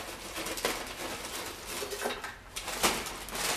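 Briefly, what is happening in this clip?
Charcoal being tipped from a bag into a steel mangal: the bag rustles and lumps of charcoal clatter and clink against the metal grill.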